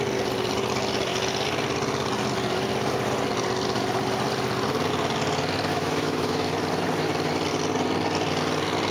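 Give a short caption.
Supercharged alcohol-burning engine of a drag hydroplane running out on the water.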